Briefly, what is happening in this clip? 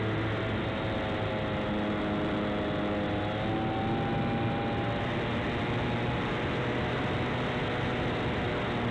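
Wind rushing over a wing-mounted camera's microphone, mixed with the whine of a Tech One Extra 330 model plane's electric motor and propeller, its pitch shifting with throttle.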